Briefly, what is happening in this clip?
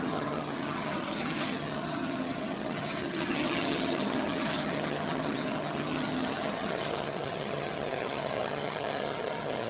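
Super late model stock cars' V8 engines running laps on the oval, several at once.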